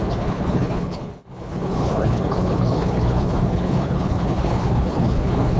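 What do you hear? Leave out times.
Fishing boat's engine running with a steady low hum, under wind noise on the microphone.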